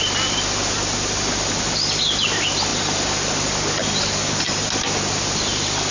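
Small birds chirping in two brief bursts over a steady low hum and hiss. About three and a half to four and a half seconds in come four sharp clicks: the catches of a tackle box and the lid of a wicker basket inside it being opened.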